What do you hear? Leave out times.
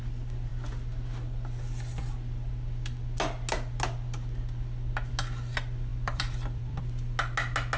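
Metal spoon stirring thick batter in a stainless steel bowl, clinking sharply against the bowl's side now and then.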